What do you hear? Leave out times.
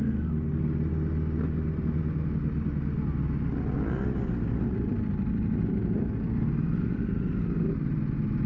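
Ducati Panigale V4 superbike with a Termignoni exhaust, heard from the rider's seat, accelerating and easing off through city traffic, its engine pitch rising and falling again and again. Other superbikes in the group ride close by.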